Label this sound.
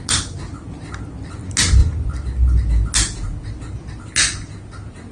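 lamp switch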